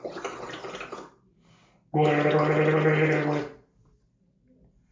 Sound effects > Objects / House appliances
HMNMisc-Samsung Galaxy Smartphone Gargles, Various, Spit into Sink, After Brushing Teeth Nicholas Judy TDC
Gargling and spitting in the sink at the end.
gargle, human, Phone-recording, sink, spit, voice